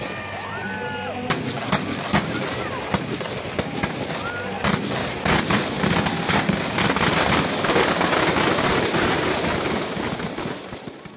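Firecrackers packed inside a burning Ravana effigy going off: scattered sharp bangs at first, building about four and a half seconds in to a dense, rapid crackle of explosions that then dies away near the end.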